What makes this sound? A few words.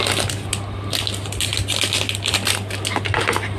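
packaging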